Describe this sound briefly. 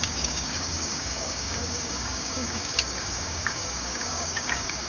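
Insects chirring steadily, with a few sharp clinks of metal cutlery against plates.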